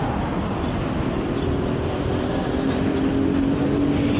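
A motor engine running with a steady low hum that comes in about a second in and grows louder, over a noisy yard background, with a few faint, short, high peeps.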